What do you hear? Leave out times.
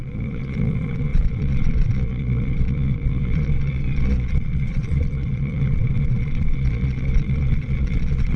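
Continuous rumble of a mountain bike riding a leaf-covered dirt trail, picked up by a camera mounted on the bike: tyre and drivetrain noise mixed with wind on the microphone. Short knocks come through here and there as the bike hits bumps.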